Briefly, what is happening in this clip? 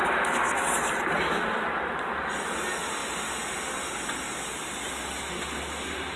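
A steady hiss that slowly fades.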